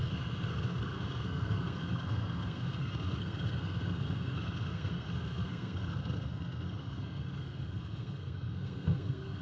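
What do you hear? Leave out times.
1971 Alfa Romeo 1750 GTV's twin-cam four-cylinder engine running as the car drives along, its note rising and falling now and then, mixed with tyre and wind noise heard from outside the car beside the front wheel.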